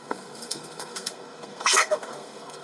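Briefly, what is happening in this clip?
Kitchen work sounds: scattered small clicks and knocks over a faint steady hum.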